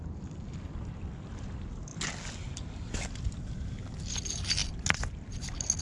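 Stones, pottery shards and glass clicking and scraping against each other as a hand picks through foreshore debris, a run of short sharp clinks from about two seconds in, over a steady low rumble.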